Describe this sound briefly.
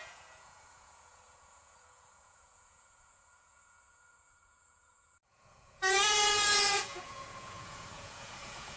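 Trains running past on the rails, their noise swelling and fading several times.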